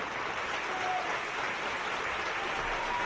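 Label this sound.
audience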